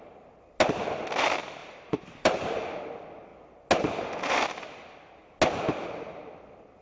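A 63-shot consumer fireworks cake (Keystone Fireworks Jump Start) firing four shots about a second and a half apart, each a sharp bang followed by a fading, echoing tail with a second swell about half a second later.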